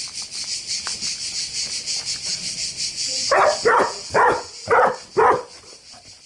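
A dog barks five times, about half a second apart, over a high, pulsing chorus of insects that is loudest before the barking and fainter after it.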